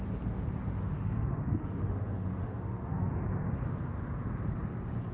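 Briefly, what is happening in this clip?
Steady road traffic: cars and motorbikes passing in the adjacent bridge lanes, with tyre noise and low engine hums that come and go as vehicles go by.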